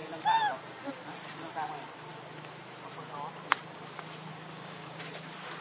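Insects droning steadily at a high pitch. About half a second in, a short arched animal call rises and falls once, with fainter calls later and a single sharp click partway through.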